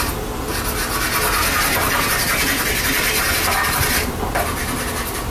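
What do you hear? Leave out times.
Charcoal scratching across drawing paper, faint: first a run of quick separate strokes.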